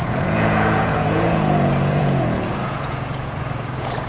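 ATV engine revving, its pitch rising and falling several times, then settling into a steady low hum about two and a half seconds in.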